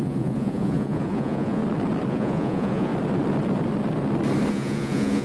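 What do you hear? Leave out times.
Light aircraft's piston engine and propeller droning steadily, heard from inside the cabin with wind noise.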